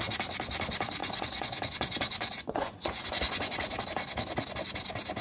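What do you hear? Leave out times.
Sanding the plastic clock base where a crack was filled with plastic powder and super glue.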